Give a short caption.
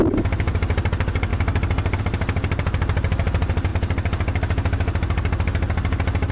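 A wooden fishing boat's engine running steadily under way, with a loud fast pulsing beat and water rushing along the hull.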